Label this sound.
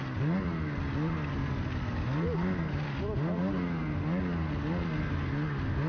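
snowmobile engine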